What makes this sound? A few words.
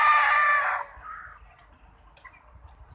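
rooster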